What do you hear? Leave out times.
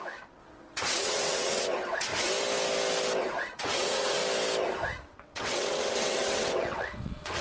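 Electric pressure washer spraying water onto a car bonnet.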